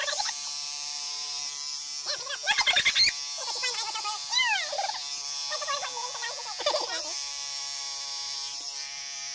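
Electric hair clipper buzzing steadily as it cuts through a beard. High-pitched, chipmunk-like voices and laughter come in over it at several points, and a quick run of loud clicks about three seconds in is the loudest moment.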